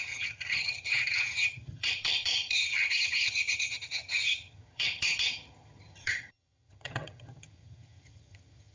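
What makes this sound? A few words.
powder scraping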